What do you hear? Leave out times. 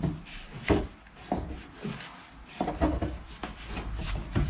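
Tin snips cutting through a car's inner wheel-arch liner.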